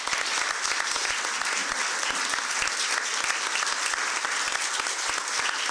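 Audience applauding, starting all at once and going on steadily.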